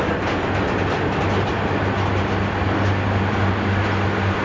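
Freight train wagons rolling past close by: a steady rumble of wheels on the rails with a few clicks at first, and a low steady hum setting in about a second in.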